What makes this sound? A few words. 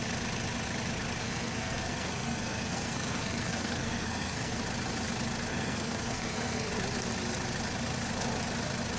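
tractor engine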